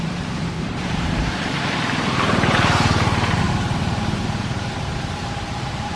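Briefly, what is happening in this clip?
A motor vehicle passing by.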